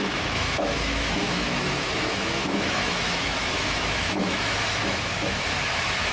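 Grated coconut sizzling with a steady hiss as it cooks in a nonstick pan, stirred with a wooden spatula that knocks against the pan a few times. The hiss drops away suddenly near the end.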